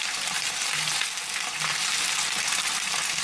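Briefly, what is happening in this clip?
Beef, onion and zucchini sizzling steadily as they sear in a hot grill pan, with occasional sharp clicks over the hiss.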